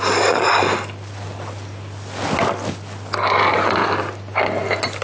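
Gloved hands working food on a serving platter: a few short scraping and rustling noises and one sharp click, over a steady low electrical hum.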